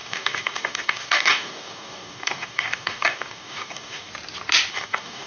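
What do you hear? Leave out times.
Small clicks, taps and knocks of plastic and metal parts and a screwdriver as a Husqvarna 55 chainsaw's plastic chain brake cover is handled and assembled by hand.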